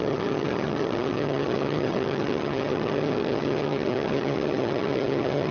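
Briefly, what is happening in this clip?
Metal lathe running at a steady speed, a constant hum and whine from its motor and gears, while it turns a steel shaft being single-point threaded into an Acme screw.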